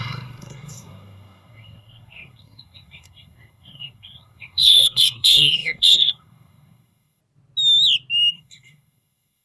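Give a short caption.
Oriental magpie-robin singing: loud, varied whistled phrases of rising and falling notes, coming in bursts with short pauses between them.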